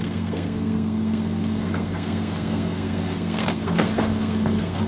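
Hitachi excavator's diesel engine running at a steady speed, heard from the operator's cab, as the bucket digs sand in a truck bed. A few short scrapes and knocks come about three and a half seconds in.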